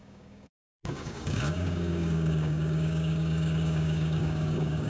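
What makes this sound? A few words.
car exhaust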